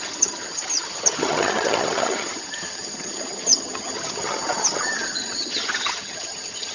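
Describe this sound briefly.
Natural waterhole ambience: a steady high-pitched drone with many short, quick chirping bird calls scattered throughout.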